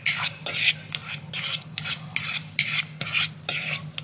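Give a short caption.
A fork mashing banana chunks in a stainless steel bowl, with irregular scraping and clinking of the tines on the metal. Later, eggs are beaten in a metal bowl.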